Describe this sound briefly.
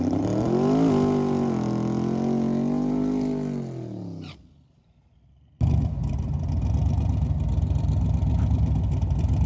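Twin-turbo LS V8 of a Camaro drag car idling and being blipped at the starting line, the pitch rising and falling in short revs.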